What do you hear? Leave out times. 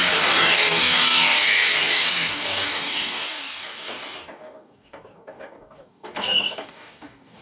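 Angle grinder cutting fan openings in a sheet-metal bus panel.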